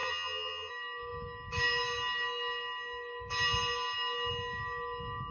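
Consecration bell struck three times, about two seconds apart, each strike ringing on and slowly fading. It is rung at the elevation of the host, right after the words of consecration over the bread.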